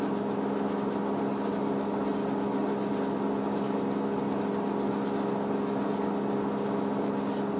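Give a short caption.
Steady machine hum with a low drone from a front-loading washing machine running.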